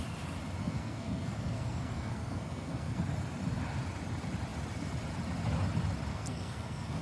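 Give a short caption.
Freight train of autorack cars rolling past: a steady low rumble of steel wheels on the rails.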